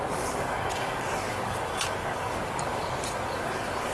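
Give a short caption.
Oxy-acetylene cutting torch hissing as it cuts through the old return springs of a semi truck's drum brake shoes.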